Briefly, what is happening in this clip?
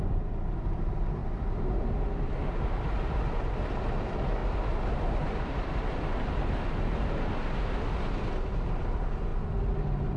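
Tesla Model 3 Performance at speed on a race track: loud, steady wind and road noise with a heavy low rumble.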